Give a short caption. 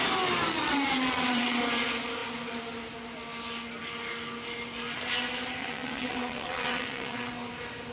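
Honda IndyCar's twin-turbo V6 at full throttle passing at speed.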